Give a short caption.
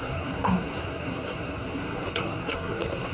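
Kitchenware being handled on a counter: a scattering of light clinks and knocks from pot lids and crockery over a faint steady hum.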